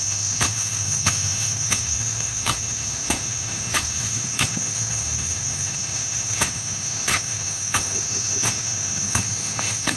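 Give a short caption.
A steady, high-pitched shrill of insects throughout.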